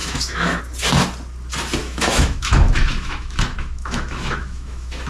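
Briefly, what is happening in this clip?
A door being handled and set into a doorway frame to test its fit: scattered knocks and scuffs.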